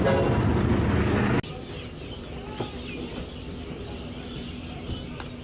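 Loud busy street noise with a short honk-like tone about half a second in. It cuts off suddenly to a much quieter road-traffic hum with a few faint bird chirps.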